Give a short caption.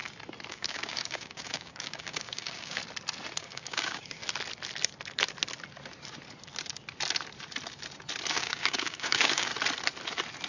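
Clear plastic ration packet crinkling and rustling as it is handled and rummaged through close by, in irregular crackles.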